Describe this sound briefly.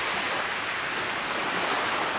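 Small waves breaking and washing up a sand beach.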